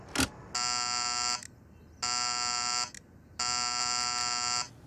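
A click, then an electric doorbell buzzer rung three times in quick succession: three harsh, even buzzes, the last one the longest.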